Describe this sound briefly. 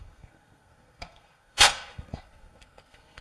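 Metal clicks and clanks of hand tools on the steel coupler guard of a Bell & Gossett 1510 pump as the guard's outer half is loosened.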